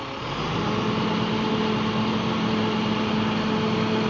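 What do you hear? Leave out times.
A two-stroke chainsaw up in a tree is revved in several short blips, each rising and falling in pitch.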